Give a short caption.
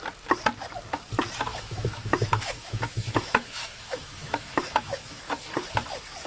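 Hand-pump garden sprayer's wand spraying liquid onto a boat trailer's wheel hub and brakes: an irregular crackling, spattering hiss.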